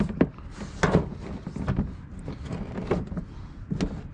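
Plastic inner fender liner being pushed and worked into a truck's wheel well, knocking and clattering against the fender several times at irregular intervals.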